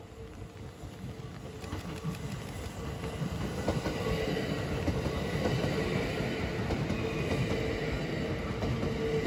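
Kintetsu 20000 series 'Tanoshi' electric train passing close by, its wheels running on the rails. The sound grows louder over the first four seconds as the train nears, then stays loud while the carriages go past, with a steady hum running through it.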